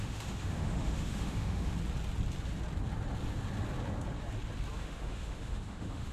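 Heavy rain pattering on a car's roof and windshield, heard from inside the moving car's cabin over steady road and engine noise.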